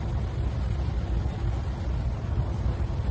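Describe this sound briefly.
Steady low rumble of a moving passenger train, heard from inside the coach.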